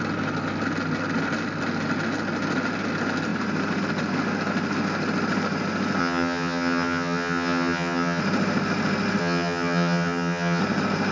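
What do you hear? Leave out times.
Pillar drill running steadily while a drill bit cuts through steel bar stock, with a steady motor hum.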